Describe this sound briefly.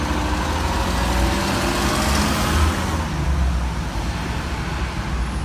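Rush-hour traffic: diesel bus and car engines rumbling as vehicles queue and pull away.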